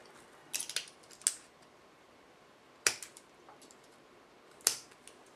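Scissors snipping the ends off thin aluminium shims cut from a Coke can: four short, sharp snips at uneven intervals, with a few faint ticks of handling between them.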